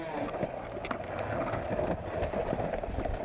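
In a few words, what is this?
motorcycle engine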